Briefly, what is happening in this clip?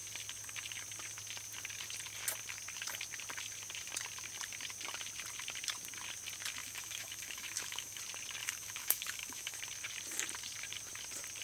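Dense, steady crackling from a wood cooking fire and the wok heating over it, over a steady high-pitched drone.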